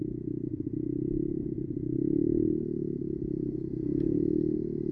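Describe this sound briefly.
Motorcycle engine running under way, heard from on the bike, its note rising and falling repeatedly with the throttle.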